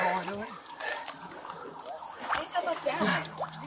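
Water sloshing and splashing around a person wading beside a half-submerged car, under faint, urgent voices. One sharp knock about two and a half seconds in, and a low steady hum near the end.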